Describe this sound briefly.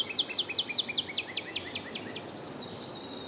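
Outdoor park ambience: a steady, high, evenly pulsing insect chirp, likely crickets, runs throughout. Birds sing quick trills over it several times.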